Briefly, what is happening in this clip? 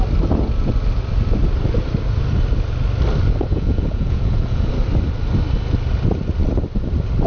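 Heavy wind buffeting on the microphone of a moving motorcycle, with its engine running steadily underneath.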